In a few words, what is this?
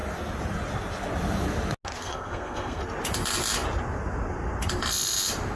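arc welder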